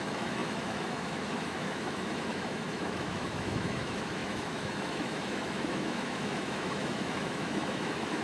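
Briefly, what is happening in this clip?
Steady rain falling on shingle rooftops, an even hiss.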